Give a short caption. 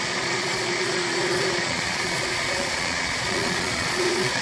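Steady whooshing of a motor-driven blower, with a hum that fades in and out.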